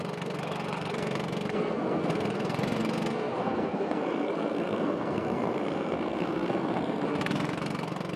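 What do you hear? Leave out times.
Small go-kart engines running at speed around a track. The sound is loud and continuous, and the engine note shifts several times as the karts brake and accelerate.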